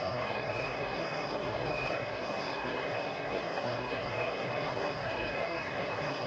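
Horizontal boring mill's rotating boring bar cutting the end of a newly fitted cylinder sleeve on a hit-and-miss engine cylinder, hand-fed. The steady metal-on-metal cutting noise carries several held high tones.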